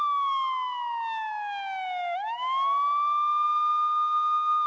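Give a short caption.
Police car siren wailing in a slow cycle.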